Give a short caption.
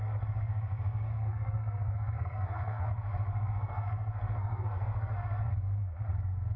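Italika RT 650's V-twin engine idling.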